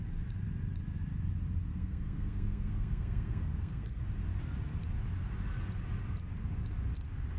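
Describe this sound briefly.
Light metal clicks and scraping from a disassembled car alternator's part being scraped clean by hand.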